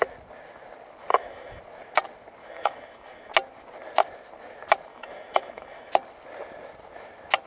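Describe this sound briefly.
Mountain bike ridden up a gravel track, heard from a handlebar-mounted camera: tyres running over gravel.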